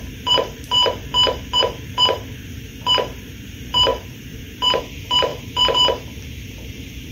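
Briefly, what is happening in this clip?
Midland WR300 weather radio's key-press beeps: about thirty short beeps all at one pitch, one for each press of its arrow buttons, coming in irregular runs with a few short pauses while scrolling through the setup menu.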